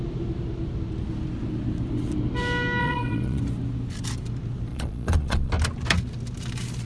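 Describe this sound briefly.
Automatic car-wash machinery (Mark VII ChoiceWash XT, formerly a PDQ LW4000) heard from inside the car: a steady low hum throughout.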